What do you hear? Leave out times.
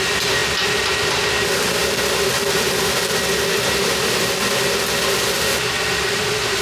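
Steady roar of a commercial wok range's gas burner and the kitchen exhaust hood.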